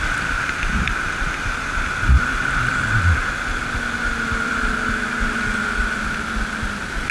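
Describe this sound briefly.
River water moving and lapping close by.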